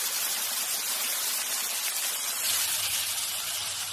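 Thick steak sizzling on a hot ribbed grill, a steady hiss; a low hum joins about two-thirds of the way in.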